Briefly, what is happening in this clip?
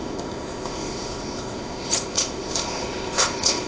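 Close-up eating noises of a person chewing pizza.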